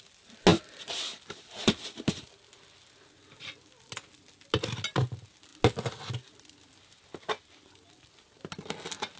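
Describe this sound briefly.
Scattered knocks and clatters as flatbread is handled and baked in a clay pit oven.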